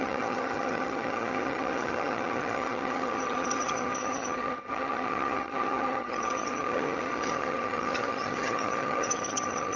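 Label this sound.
metal lathe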